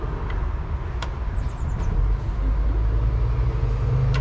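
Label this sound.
vehicle engine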